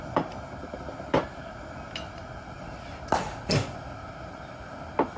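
Five sharp glass knocks, spread a second or two apart, from a glass beer bottle being struck, as in working a cap off without an opener.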